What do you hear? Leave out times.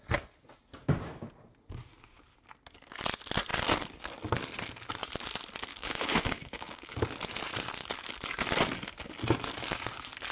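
Plastic wrapping and foil trading-card pack wrappers being handled, crumpled and torn open by hand.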